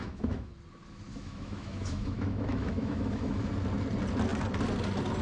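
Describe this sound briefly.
Dennis Eagle Elite 6 bin lorry's diesel engine idling steadily.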